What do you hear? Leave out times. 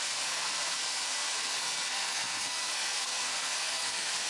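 Soybeans pouring from a grain cart's unloading auger into a semi's grain trailer: a steady, loud hiss.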